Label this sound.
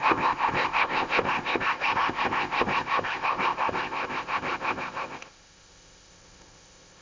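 coping saw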